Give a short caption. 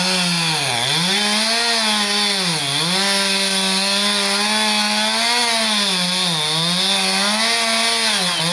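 Two-stroke chainsaw cutting into a dead pine trunk.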